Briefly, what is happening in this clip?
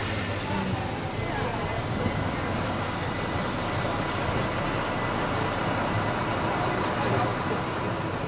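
Tour bus driving through city traffic.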